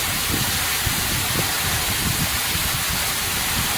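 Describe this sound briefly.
Waterfall spilling down a rock face, heard from behind the falling water: a steady hiss of spray and drops splashing into the pool and onto the rocks, with a few sharper splashes from drops landing close by.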